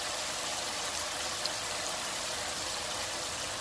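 Chicken in a tomato and lemon-juice gravy simmering in a non-stick pan: a steady bubbling hiss, with one small tick about one and a half seconds in.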